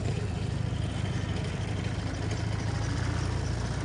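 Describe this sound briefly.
Motorcycle engine running steadily at low revs, heard from on board while riding, with a noisy rumble over it.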